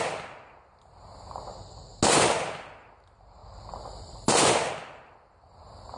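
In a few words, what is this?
revolver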